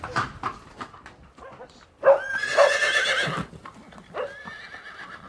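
Pony's hooves clip-clopping on a hard stable-yard floor as it is led at a walk. A loud wavering whinny comes about two seconds in, and a shorter, fainter one follows a couple of seconds later.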